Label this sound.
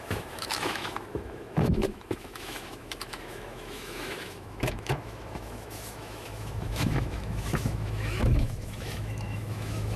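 car door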